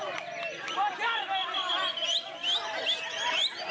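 White-rumped shamas (murai batu) singing hard in a contest, a dense run of quick varied whistles and trills from several caged birds at once, over the chatter of a crowd.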